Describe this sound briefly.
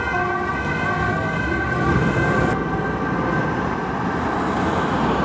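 Dutch police sirens sounding as police cars drive past on urgent calls, the siren alternating between two notes, with traffic and engine noise beneath.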